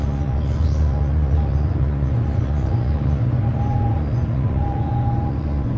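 Steady low mechanical hum, even throughout, with faint higher tones coming and going.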